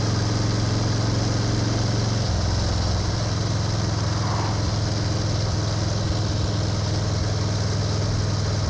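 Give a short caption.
1930 BSA 770 cc V-twin motorcycle engine running on the road.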